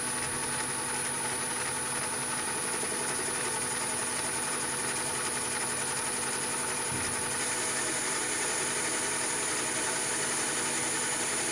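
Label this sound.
lathe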